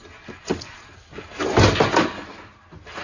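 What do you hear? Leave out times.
Knocks, clatter and scraping of hands and parts being worked inside a tumble dryer's casing.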